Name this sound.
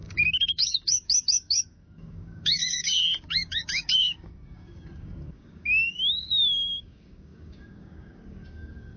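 thrush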